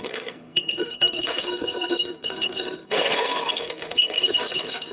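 LECA expanded-clay pebbles poured into a glass jar, rattling and clinking against the glass in two pours of about a second and a half each.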